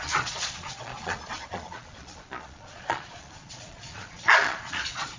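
Dogs panting, heard as a few short breathy bursts, the loudest about four and a half seconds in.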